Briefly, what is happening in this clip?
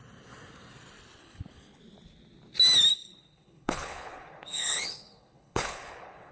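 Two small whistling rocket firecrackers going off one after the other: each gives a loud, shrill, wavering whistle.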